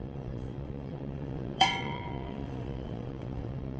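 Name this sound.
clink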